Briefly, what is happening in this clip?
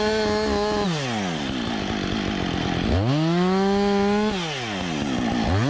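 Two-stroke chainsaw idling.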